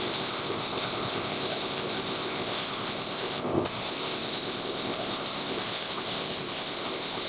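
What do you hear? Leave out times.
Compressed-air paint spray gun (3M Performance gun, 1.4 mm tip at about 15–19 psi) hissing steadily as it sprays automotive paint. The hiss drops out briefly a few times as the trigger is let off between passes, over a steady low hum.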